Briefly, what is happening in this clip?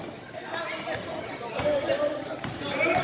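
Basketball game in a gym: the ball bouncing on the court amid crowd voices.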